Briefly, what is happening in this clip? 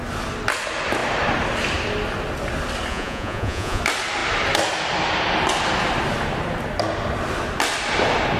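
Ice hockey pucks being shot at a goaltender.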